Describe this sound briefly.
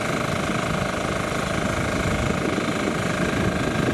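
Small crawler tractor's engine running steadily as it puddles a flooded rice paddy with its rear rotary tiller.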